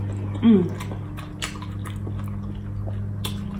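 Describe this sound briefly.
Close-up chewing and mouth smacking of people eating, with scattered small clicks.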